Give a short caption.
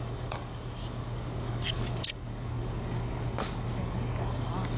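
Insects calling in a steady high-pitched trill, over a steady low hum, with a few sharp clicks.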